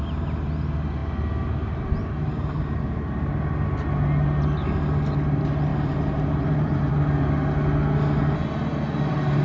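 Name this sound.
combine harvester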